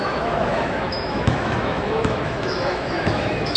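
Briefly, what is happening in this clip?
A basketball being dribbled on a hardwood gym floor, repeated short bounces, over the steady chatter of spectators echoing in a large gym.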